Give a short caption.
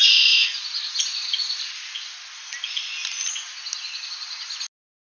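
Songbirds singing and calling: many short high chirps and trills.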